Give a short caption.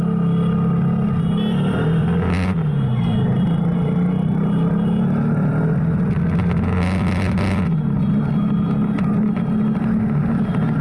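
Motor vehicle under way on the road: a steady, loud engine hum and road noise whose pitch drifts slightly.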